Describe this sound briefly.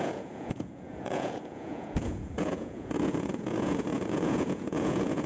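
Aerial firework shells bursting overhead: several sharp bangs.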